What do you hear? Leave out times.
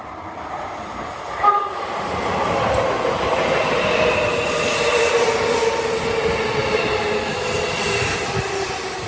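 Tozai Line electric train running into the station: its motor whine falls steadily in pitch as it slows.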